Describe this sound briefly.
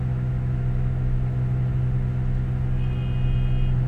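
Steady low mechanical hum.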